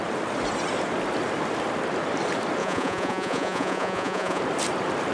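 Fast river water rushing steadily over the rocks of a freestone riverbed.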